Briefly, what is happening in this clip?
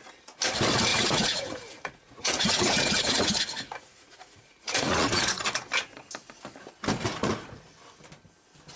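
Rebuilt 1991 Tecumseh 5 hp single-cylinder engine on its first cold start, run on starting fluid.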